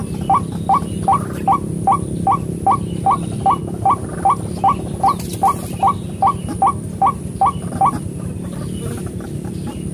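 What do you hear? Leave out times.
White-breasted waterhen calls.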